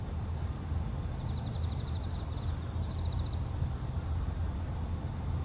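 Outdoor ambience: a steady low rumble, with a faint, high, rapidly pulsing trill heard twice near the middle.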